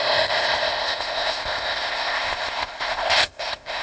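Handheld spirit box scanning radio frequencies: a steady hiss of static, with a brief louder burst about three seconds in.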